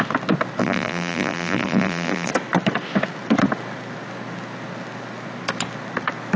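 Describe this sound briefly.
Computer keyboard typing: quick runs of keystrokes in bursts, with short pauses between, as text is entered field after field.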